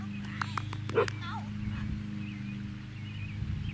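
Dog giving a quick burst of barks and yips about a second in, the last one loudest: the mother dog barking in protest at not getting treats. Birds chirp and a steady low hum run behind.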